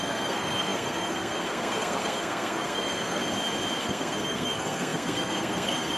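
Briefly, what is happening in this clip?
Airbus A380's jet engines whining at the gate during engine start, a steady high-pitched tone over a broad rush.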